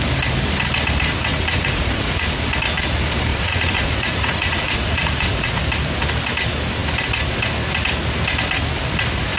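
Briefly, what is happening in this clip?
Rain-O-Mat No. 11 brass ball drive sprinkler running: a rapid, slightly uneven ticking from the ball drive as it turns the nozzle, over the steady hiss of the water jets.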